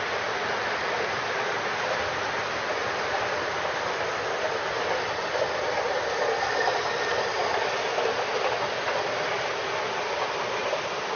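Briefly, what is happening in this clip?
Standard-gauge tinplate model trains running on the layout's track: a steady whirring rumble of electric motors and metal wheels on metal rail.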